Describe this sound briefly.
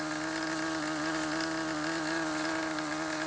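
SuperTigre G51 two-stroke glow engine turning a 10x6 propeller, running steadily at high speed, about 8,800 rpm, during its break-in after a rebuild, not yet peaked.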